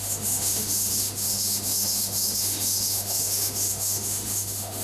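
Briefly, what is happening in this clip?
Steel knife blade stroked back and forth on a Naniwa Aotoshi 2000-grit water stone, a quick run of gritty scraping strokes. The stone's slurry has been let dry a little on purpose, for a gritty grip while polishing the edge.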